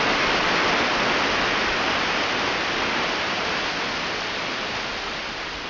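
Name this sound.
noise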